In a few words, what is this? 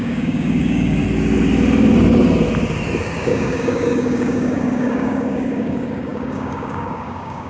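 car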